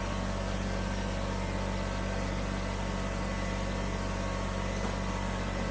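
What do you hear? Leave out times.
Kubota BX25D sub-compact tractor's three-cylinder diesel engine running steadily at about 2000 rpm in low gear while the tractor pushes snow with a loader-mounted plow.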